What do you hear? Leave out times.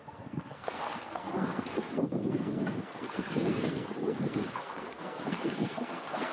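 Wind buffeting the microphone in uneven gusts, over water slapping and rushing along the hulls of a WindRider 16 trimaran sailing through choppy water.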